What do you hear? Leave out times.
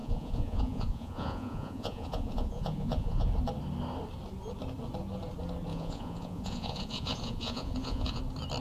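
A steel feeler gauge blade slid back and forth in the valve lash gap between a rocker arm and valve on a Honda B18C1 cylinder head, giving light metallic ticks and scraping.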